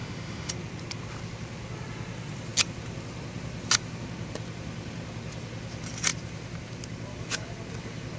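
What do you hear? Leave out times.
Water hyacinth stalks cut on a boti, a curved blade held upright on the ground.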